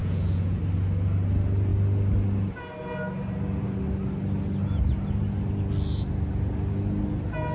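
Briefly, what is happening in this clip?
BNSF diesel locomotive approaching out of sight: a steady low engine drone, with two short horn blasts.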